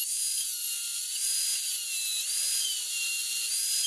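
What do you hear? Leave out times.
Electric angle grinder cutting a metal towbar bracket down to a thinner width, its whine dipping and recovering again and again as the disc bites into the metal.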